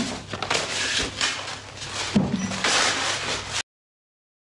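Close rustling, scraping and knocking noises of something being handled and moved, cutting off abruptly into silence a little under four seconds in.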